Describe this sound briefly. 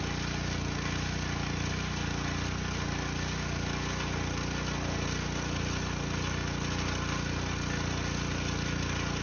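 Petrol-engined abrasive rail saw running steadily as its cut-off disc cuts through a steel rail.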